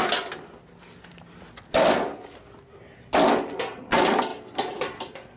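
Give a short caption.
A lawnmower being smashed: about seven hard, irregularly spaced blows and kicks against its body, each a loud crashing impact.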